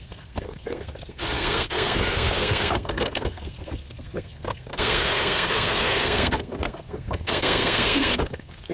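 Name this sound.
cordless drill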